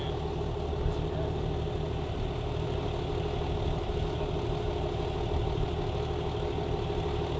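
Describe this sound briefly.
An engine idling steadily.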